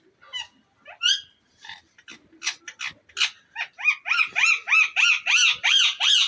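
Rose-ringed parakeet calling: a few scattered short chirps, then a fast run of loud, repeated arched calls, about three a second, over the last three seconds.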